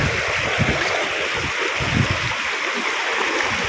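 Shallow river rushing over stones, a steady wash of running water, with irregular low rumbles underneath.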